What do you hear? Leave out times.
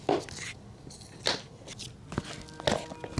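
Cobbler working a leather shoe by hand.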